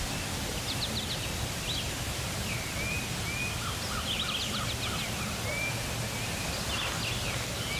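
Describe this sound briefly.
Several songbirds chirping and trilling in spring woodland, with one bird repeating a short arched note again and again, over a steady low rumble.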